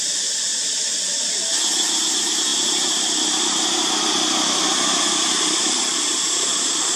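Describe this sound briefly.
A loud chorus of cicadas: a steady, shrill, high-pitched drone whose tone shifts abruptly a few times.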